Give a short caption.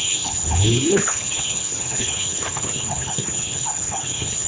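Insects droning steadily at a high pitch.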